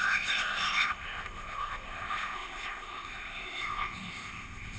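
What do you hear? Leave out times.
Two-stroke motocross engines running at a low level, their pitch wavering up and down.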